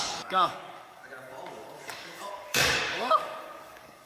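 A single loud slam about three-quarters of the way through, sharp at the onset and dying away quickly in the echo of a large indoor hall, the sound of a hard landing. A shout of "Go!" comes near the start and a short cry right after the slam.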